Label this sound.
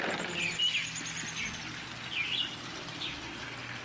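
bird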